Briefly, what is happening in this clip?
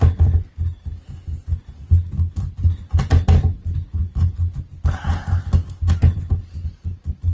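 Hands squeezing and pressing a polymer clay cane against a plastic cutting mat to reduce it, giving soft, irregular thumps and small clicks and rubs.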